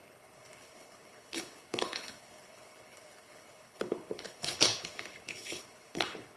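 A cat's claws and paws scratching and batting at a cardboard box with a clear plastic window, in short scratchy, crinkly bursts: two about one and a half to two seconds in, a busy flurry around four to five seconds, and one more near the end.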